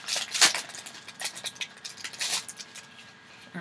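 A small plastic packet being handled and opened by hand: a quick run of sharp crinkles and clicks that thins out and stops with about a second to go.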